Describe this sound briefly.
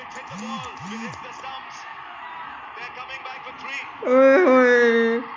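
Human voices.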